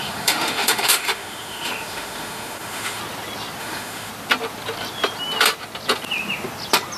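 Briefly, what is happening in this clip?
Scattered clicks and knocks with faint voices in the background.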